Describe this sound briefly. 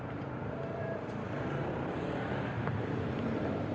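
Bus engines in a bus terminal.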